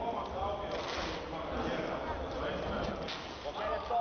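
Indistinct voices of coaches and spectators calling out and talking over one another, with no clear words.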